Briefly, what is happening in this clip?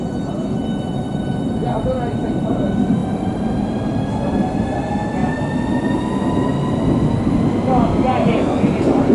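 High-speed trains rushing past at speed, including a Eurostar, with loud steady wind and rail noise.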